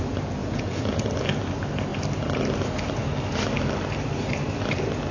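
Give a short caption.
British shorthair cats purring in a steady low rumble, with light clicks of a tongue as the male licks the female's head.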